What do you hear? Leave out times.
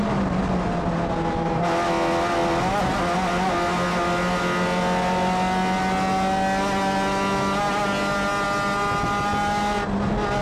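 Honda race car's four-cylinder engine heard from inside the cabin under racing load.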